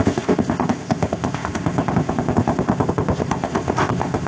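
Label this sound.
car body panel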